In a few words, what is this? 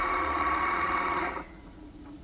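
impact driver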